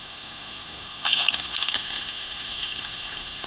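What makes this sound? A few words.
chainsaw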